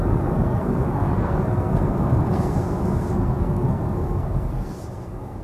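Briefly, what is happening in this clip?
Road and tyre noise inside the cabin of a Kia EV6 electric car, fading as the car slows under regenerative braking in iPedal one-pedal mode.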